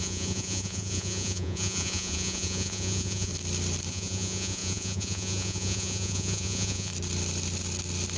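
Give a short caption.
Self-shielded flux-cored arc welding with Lincoln Innershield NR-305 5/64-inch wire at about 28.8 volts.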